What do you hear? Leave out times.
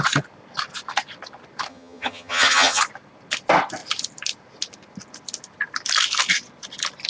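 Foil trading-card pack wrapper being torn open and crinkled by hand, in irregular crackly bursts, along with cards being handled.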